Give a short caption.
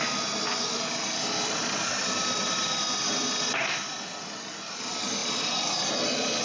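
Small 12-volt DC gear motor running on direct power, driving a toothed timing belt over CNC-style pulleys with a spring-loaded bearing tensioner: a steady mechanical whir.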